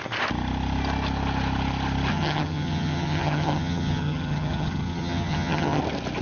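Small motorcycle engine running, its pitch falling and rising a few times as the throttle is worked.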